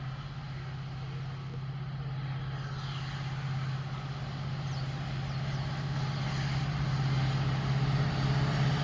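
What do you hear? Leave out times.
EMD WDP-4 diesel locomotive's two-stroke engine working hard as it hauls an express under acceleration, a steady low drone.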